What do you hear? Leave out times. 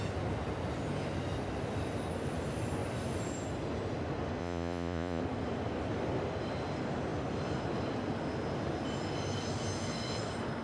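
Freight train of enclosed autorack cars rolling past: a steady rumble of steel wheels on rail, with high-pitched wheel squeal that comes and goes several times.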